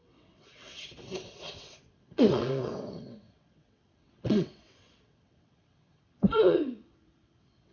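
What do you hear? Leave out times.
A child's voice making wordless fight noises.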